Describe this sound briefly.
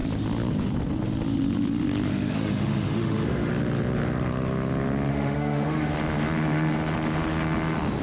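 Grass kart engine running hard at racing speed, its revs rising and falling several times as the kart slows for corners and accelerates out again.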